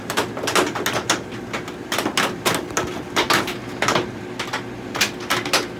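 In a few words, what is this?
rain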